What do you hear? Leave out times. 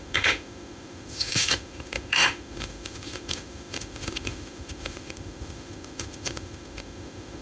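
Hands handling small plastic and foam pieces: scattered clicks, taps and scrapes.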